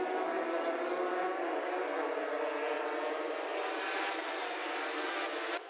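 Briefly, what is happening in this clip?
A pack of small racing motorcycles running at high revs through a corner, many engine notes overlapping and wavering as the riders work the throttle.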